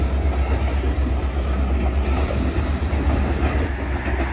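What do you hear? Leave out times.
Diesel freight train passing.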